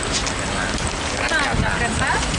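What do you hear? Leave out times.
An Irish setter's paws trotting on a paved sidewalk, a light patter of footfalls.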